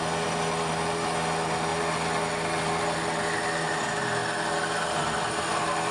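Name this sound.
milling machine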